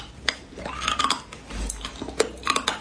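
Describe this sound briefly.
Hard clear ice being bitten and chewed.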